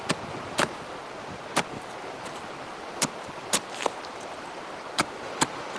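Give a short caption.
A short parang blade chipping a hole in shore ice.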